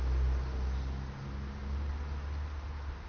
all the mornings of the ... - may 5 2013 sun
Maribor, Slovenia, 5 May